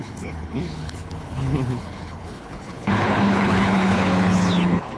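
Low vehicle traffic rumble. A little past halfway, a much louder steady humming noise cuts in and cuts off abruptly about two seconds later.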